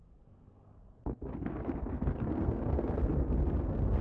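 Wind buffeting the microphone: a loud, rough rumble that starts suddenly about a second in and stays loud, after a faint start.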